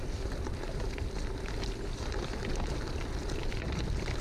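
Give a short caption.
Mountain bike rolling over a forest track covered in dry leaves: the tyres crackle on the leaves and the bike rattles in many short clicks, over a steady rumble of wind on the microphone.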